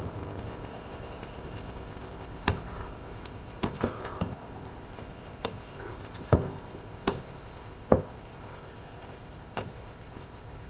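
A wooden spoon stirring and fluffing cooked rice in a stainless steel pot, knocking sharply against the pot about ten times at irregular intervals, over a steady faint background noise.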